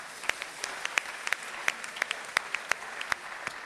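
Congregation applauding: many hands clapping together, with a number of loud single claps standing out above the rest.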